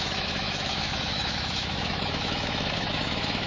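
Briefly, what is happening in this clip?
Homemade circular sawmill ripping teak logs lengthwise. A steady machine drone runs under a high whine from the big blade in the cut.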